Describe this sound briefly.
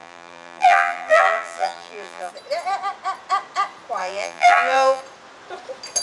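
Puppies barking.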